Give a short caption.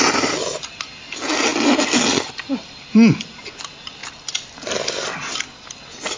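People slurping glass noodles from bowls.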